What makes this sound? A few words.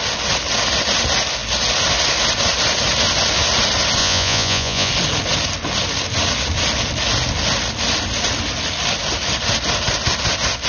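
plastic bag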